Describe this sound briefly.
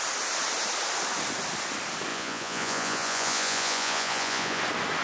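Small sea waves breaking and washing over a pebble shore at the water's edge.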